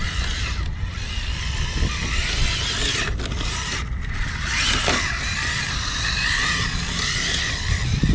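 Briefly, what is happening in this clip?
Electric motor and gears of an RC scale crawler truck whining steadily as it crawls over rock and gravel, with wind rumbling on the microphone.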